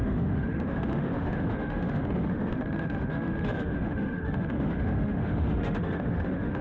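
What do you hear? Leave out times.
Steady wind and road noise on a camera microphone mounted on a road bike's front fork, riding at speed: loud rushing and rumbling from air and tyre on tarmac, with a thin steady whine running through it and a few faint clicks.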